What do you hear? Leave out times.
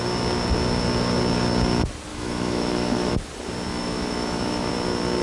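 Steady tape hiss and electrical hum from a VHS recording's playback.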